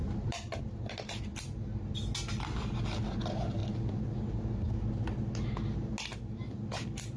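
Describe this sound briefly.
A foil-sealed plastic tub of sauced crayfish tails being peeled open and emptied onto a plate: many scattered clicks, crinkles and taps of the container and the wet tails tumbling out, over a steady low hum.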